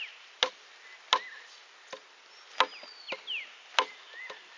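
A hand blade chopping at a wooden stick, a series of sharp chops roughly one a second, with birds chirping in the background.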